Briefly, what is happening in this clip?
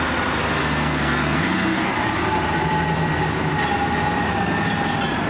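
Heavy diesel engines of Caterpillar 773 dump trucks and a 375 excavator running steadily.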